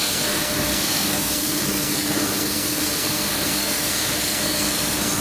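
DECKEL MAHO DMC 635 V vertical machining centre running a face-milling cycle, its spindle turning with flood coolant on: a steady spray hiss over a constant machine hum.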